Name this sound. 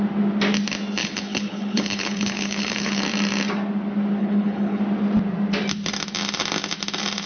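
MIG welder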